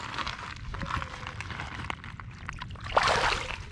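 Water sloshing as a largemouth bass is lowered by hand into shallow water and released, with a louder splash about three seconds in as the fish kicks free.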